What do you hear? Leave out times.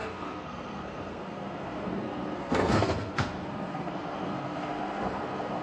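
Roll forming machine for steel roofing sheets running steadily.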